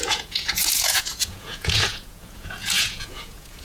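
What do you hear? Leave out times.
Screw clamps with masking-tape-padded jaws being handled and fitted around a freshly glued wooden knife handle by gloved hands.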